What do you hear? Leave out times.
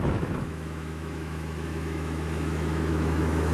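Toro Reelmaster 5200D mower's diesel engine idling steadily.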